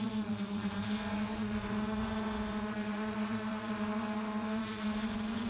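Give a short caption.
DJI F450 Flamewheel quadcopter's motors and propellers humming steadily in flight, the pitch dipping and rising slightly a few times with throttle changes.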